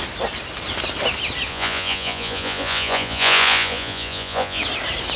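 Free-range country chickens clucking and chirping faintly as they forage, many short calls scattered throughout, with a brief rustling noise about halfway through.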